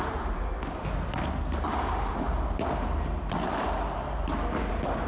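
Padel rally: a padel ball struck by rackets and bouncing on the court, heard as about six sharp, irregularly spaced knocks over a steady background hum.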